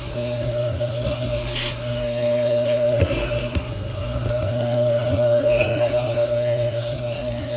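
Steady electrical hum with a few faint clicks and taps.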